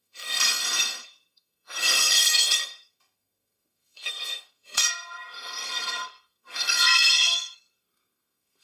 Sound effects > Other
Sword and Blade Sounds
Various swords scraping, clashing, clanging, falling.
clang, clatter, dagger, fall, knife, metal, scrape, steel, sword